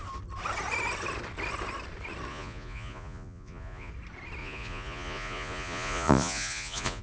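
Electric RC car motor whining as the car drives across grass, its pitch rising and falling with the throttle, then a sharp knock about five and a half seconds in as the car hits the plastic jump ramp, and a lighter click soon after.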